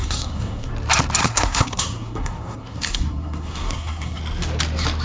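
APS Phantom Extremis Mark VI airsoft rifle firing a quick burst of about five shots about half a second in, followed later by a couple of softer single shots.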